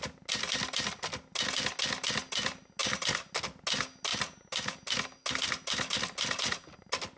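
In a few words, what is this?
typewriter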